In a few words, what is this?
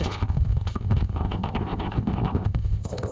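water splashing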